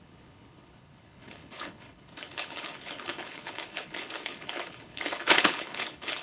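Clear plastic parts bag crinkling and rustling as it is handled. It starts about one and a half seconds in, comes in irregular bursts and is loudest about five and a half seconds in.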